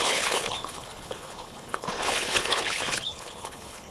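Muddy water sloshing in a plastic basin as hands stir and rinse live crabs, coming in two spells, with scattered sharp clicks.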